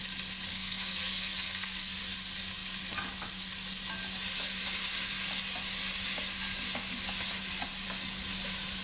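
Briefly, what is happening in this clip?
Hot oil sizzling in a stainless-steel pot as tomato wedges fry.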